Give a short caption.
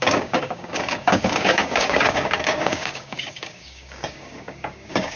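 Plastic water pipes being handled and pulled about.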